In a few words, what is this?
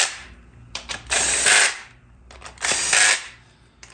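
impact wrench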